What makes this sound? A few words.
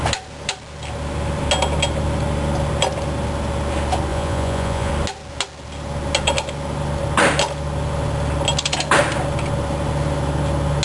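torque wrench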